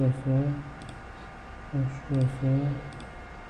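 A few sharp computer mouse clicks while objects are picked in a CAD program, with a man's voice murmuring two short phrases, one near the start and one past the middle.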